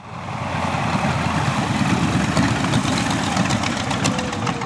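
World War II fighter plane's radial piston engine running as the aircraft taxis on a grass airfield, a deep steady rumble. It fades in over the first second and cuts off suddenly at the end.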